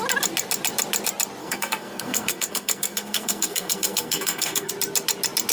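Rapid hammer taps, metal on metal, onto a steel punch held against the parts of a Fiat 680 tractor gearbox, about six or seven blows a second with a brief pause about one and a half seconds in.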